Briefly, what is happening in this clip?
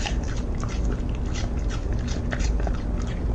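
A cocker spaniel crunching pieces of raw apple.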